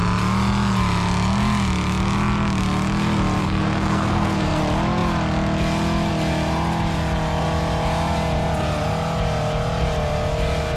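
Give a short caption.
Sand rail engine running hard under load on a dune climb. The engine note holds high and steady with small surges in pitch as the throttle is worked.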